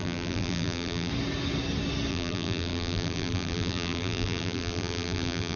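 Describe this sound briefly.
Steady mechanical hiss with a low hum and a faint steady drone, unchanging throughout, typical of running workshop machinery in a welding shop.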